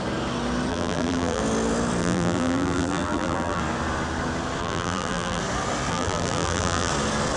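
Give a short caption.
A procession of Vespa scooters, mostly vintage two-stroke models, riding up a steep climb one after another. Several small engines overlap, each rising and falling in pitch as it comes up and passes.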